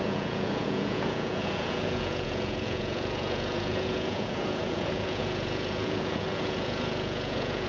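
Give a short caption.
Small gasoline snowblower engine, on a two-stage machine fitted with an upgraded impeller, running steadily under load while it throws wet snow.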